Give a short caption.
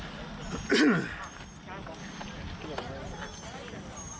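Voices calling out across a youth baseball field.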